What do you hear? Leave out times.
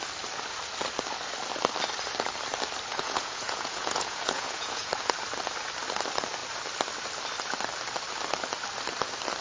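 Rain falling steadily on a muddy puddle and on garden foliage: an even hiss dotted with many small ticks of single drops striking the water.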